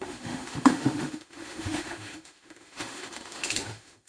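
Clear plastic wrapping crinkling and rustling in uneven bursts as a dry bag is pulled out of a cardboard box, with a sharp crackle about a second in.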